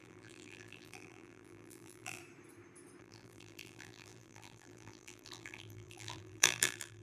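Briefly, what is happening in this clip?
Water being poured into a small steel pan of ground urad dal batter, quiet with a few small ticks.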